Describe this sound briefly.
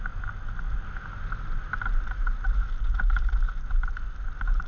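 Mountain bike riding fast downhill over rocky dirt singletrack: wind buffeting the microphone as a heavy low rumble, with tyres crunching on dirt and stones and frequent rattles and clacks from the bike.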